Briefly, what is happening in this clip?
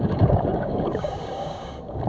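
A swimmer breathing underwater.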